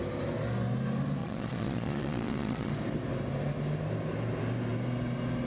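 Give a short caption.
Ford Mustangs cruising past one after another, their engines running and rising and falling in pitch as each car passes and accelerates.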